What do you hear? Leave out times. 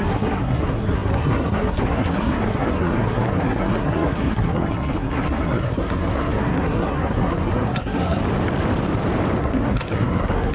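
Wind buffeting the camera microphone and bicycle tyres rolling fast over a dirt trail, a steady low rumble with many scattered small clicks and rattles.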